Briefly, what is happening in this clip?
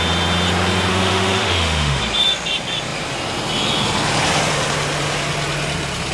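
Busy city road traffic.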